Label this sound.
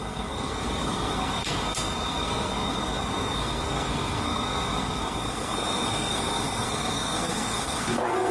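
steam locomotive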